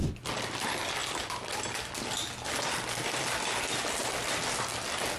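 Plastic packaging bags crinkling and kit parts clicking as they are handled, a dense crackle with a knock at the very start.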